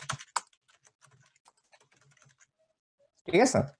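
Typing on a computer keyboard: a quick run of keystrokes at the start, then fainter scattered taps over the next couple of seconds.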